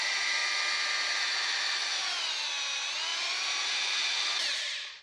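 Electric drill turning a long honey-stirring paddle in a stainless steel bucket of honey: a steady motor whine that dips in pitch briefly around the middle, then winds down and stops near the end. The honey is being stirred to break up its sugar crystals so it sets creamy rather than hard.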